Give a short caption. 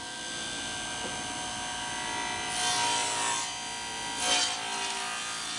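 A stationary woodworking machine runs with a steady whine while its cutter cuts grooves along the edges of wooden boards fed past it. Louder cutting noise rises several times as each board passes the cutter.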